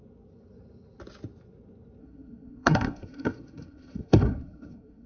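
A few sharp knocks and clatters of a fork and containers against a plastic mixing bowl and countertop while dry flour and cornstarch are handled; the loudest knock comes a little after four seconds in.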